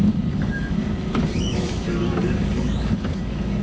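Stockholm A35 tram running along its line, heard from inside: a steady low rumble of the running gear on the rails, with a few faint creaks and a brief whoosh of passing traffic about halfway through.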